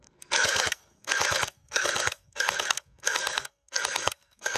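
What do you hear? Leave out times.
Electric gel blaster firing on full auto in short, evenly spaced bursts, about ten of them, each a quick rattle of shots over the whine of its gearbox motor.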